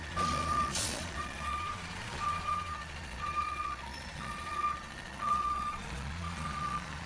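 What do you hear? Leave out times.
Natural-gas front-loader garbage truck reversing.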